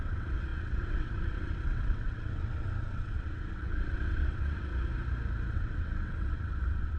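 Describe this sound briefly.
Engine of a small off-road vehicle running steadily as it rides a dirt forest road, with clatter from the rough surface.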